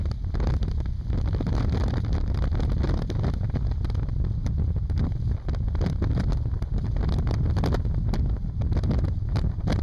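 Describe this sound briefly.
Loud wind buffeting the microphone at a moving car's side window, rumbling and gusting irregularly, with road and tyre noise under it.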